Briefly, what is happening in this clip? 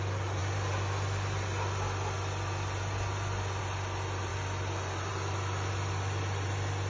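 Kubota DC60 tracked combine harvester's diesel engine running steadily as the machine drives, a constant low hum.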